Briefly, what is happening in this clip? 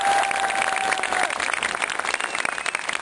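Football supporters' crowd clapping, many sharp claps throughout.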